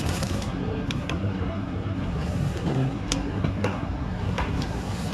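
Chocolate lava cake batter being poured into foil ramekins, with a few soft scrapes and light clicks of utensil against bowl and foil over a steady low hum.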